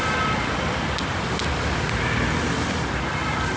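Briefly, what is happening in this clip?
Street traffic noise.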